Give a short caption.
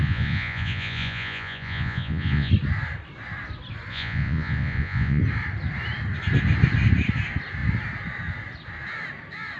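Crows cawing over and over, several calls overlapping at once.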